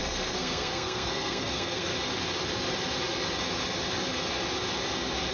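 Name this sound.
steam locomotive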